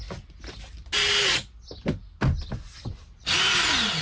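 Power drill driving screws into a van's rear-door trim panel: a short burst about a second in, then a longer run of about a second and a half near the end, with a few sharp knocks in between.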